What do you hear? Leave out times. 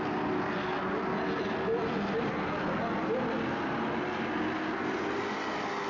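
Several Super Street stock car engines racing together on a paved oval, loud and continuous, their pitch rising and falling again and again as the cars lift and accelerate through the turns and pass by.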